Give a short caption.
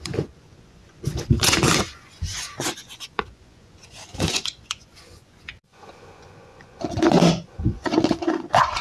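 Crinkling and tearing of a thin plastic wrapper as a small plastic toy is unwrapped and handled. The rustling comes in irregular bursts.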